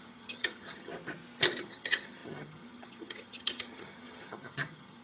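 Irregular light metallic clicks and scrapes as a small steel tool bit pries at the rim of a stainless steel Stirling engine hot cap held fast on a lathe mandrel by vacuum. A steady low hum runs underneath.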